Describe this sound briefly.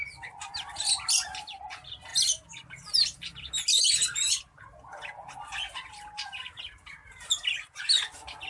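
Small caged finches calling: a dozen or more sharp, high chirps spread through, over a softer warbling.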